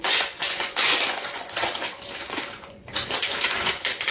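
Clear plastic packaging crinkling and rustling in the hands as it is unwrapped, in irregular spells with a short lull about three seconds in.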